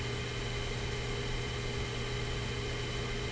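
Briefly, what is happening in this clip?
Steady low hum with an even hiss underneath, unchanging throughout: the background noise of the recording during a pause, with no speech.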